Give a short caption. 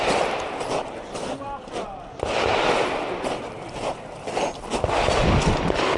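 Scattered pistol shots from other stages, sharp cracks over a steady rough noise of crunching on gravel and wind on the microphone.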